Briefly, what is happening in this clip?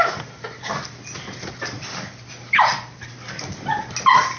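A Miniature Pinscher and a mixed-breed dog play-fighting.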